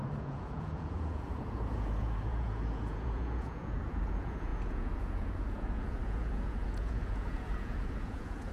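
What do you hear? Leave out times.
Road traffic.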